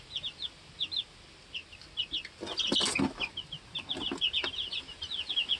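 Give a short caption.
Two-week-old chicks peeping constantly in quick, high chirps. A few brief, louder flutters of wings break in.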